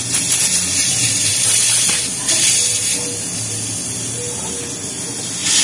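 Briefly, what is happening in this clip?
Gas hissing out of a puncture in an aluminium box-type refrigerator evaporator under a pressure test, sizzling and crackling through soap foam spread over the hole: the sign of a leak from a pierced evaporator. The hiss is faint and steady, with irregular crackles as the bubbles form and burst.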